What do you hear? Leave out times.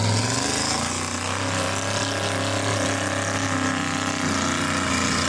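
Mud-bogging truck engine running loud.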